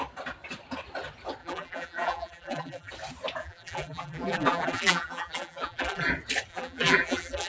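Pigs in their pens grunting and squealing at feeding time, with louder calls a little past halfway and again near the end.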